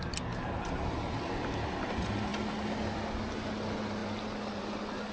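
Boat outboard motor running at low speed, a steady low hum that comes in about two seconds in over an even hiss.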